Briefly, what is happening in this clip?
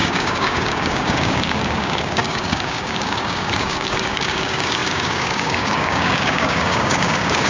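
Mountain bike tyres rolling and crunching over loose gravel and sand, a continuous rough noise that swells and eases as the bike moves along.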